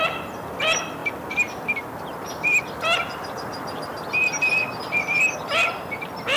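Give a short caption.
Eurasian teal calling: short, high whistled notes repeated in quick runs, again and again, with brief pauses between runs.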